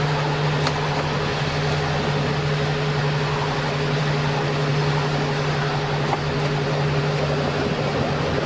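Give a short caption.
Electric train heard from the driver's cab, running steadily along the track: a constant electrical hum over the even rumble of wheels on rails.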